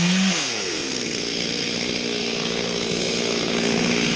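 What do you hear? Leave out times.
Chainsaw idling.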